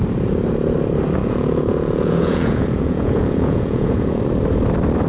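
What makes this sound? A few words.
motorcycle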